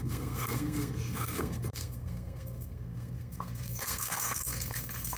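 Kittens batting a plastic ball-track cat toy: light clicks and plastic rattling, with a brief burst of clattering about four seconds in.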